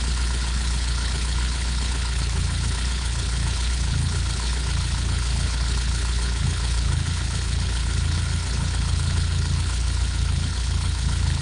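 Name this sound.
car engine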